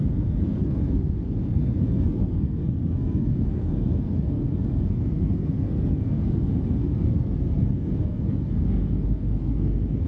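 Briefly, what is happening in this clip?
Boeing 757-300's twin turbofan engines at takeoff thrust, heard from inside the cabin over the wing: a loud, steady low rumble through the takeoff roll and into liftoff.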